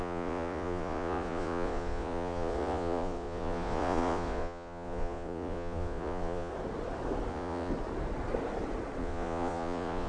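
Water rushing and foaming along the hull of a Linjett 39 sailing yacht making about 8 knots under gennaker, with wind buffeting the microphone. The rush swells louder about halfway through, then briefly drops.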